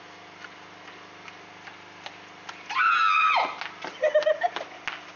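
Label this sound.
scream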